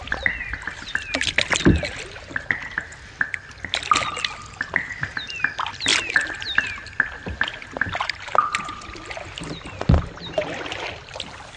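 Kayak paddling on calm water: the paddle dipping and dripping with small clicks and splashes, and two louder thumps, about a fifth of the way in and again near the end.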